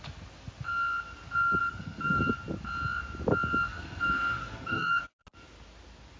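Reversing alarm on heavy equipment, beeping steadily about seven times at roughly one and a half beeps a second, over low rumbling thuds. The beeping stops just after five seconds in.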